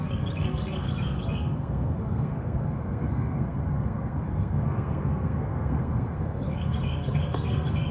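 A songbird sings twice, each time a quick run of about five repeated two-note phrases, over a steady low rumble.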